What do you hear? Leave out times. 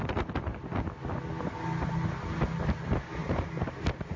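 Speedboat running fast across open water: a steady engine drone under heavy, irregular wind buffeting on the microphone.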